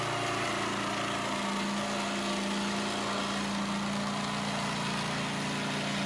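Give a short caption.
Honda HSS1332ATD two-stage track snowblower running steadily, its single-cylinder GX390 engine under load while the auger and impeller clear and throw wet snow.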